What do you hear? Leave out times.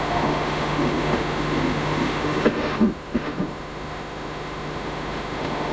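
Gravelly earth being shovelled and pushed into a grave, with scattered sharp knocks and faint voices under a steady hum and hiss.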